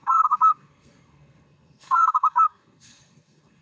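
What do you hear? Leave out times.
Zebra dove (perkutut) cooing.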